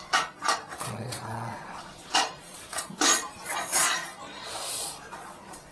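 Irregular sharp clicks and clinks of a drain cable tool knocking and scraping against a porcelain toilet bowl as it is worked into the trap to grab a jammed sponge.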